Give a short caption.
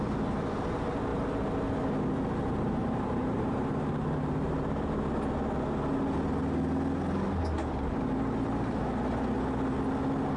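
Vehicle driving at highway speed: steady engine hum mixed with road and wind noise. The engine's low hum shifts up and down a few times.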